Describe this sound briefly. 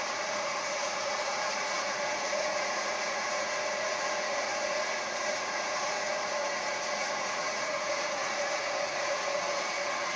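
Model ETOOR3 3-ton-per-day peanut-oil refinery running: a steady machine whir with a constant hum in it, even and unchanging.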